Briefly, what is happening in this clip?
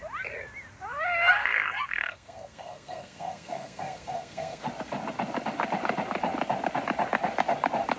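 Mute swan sounds.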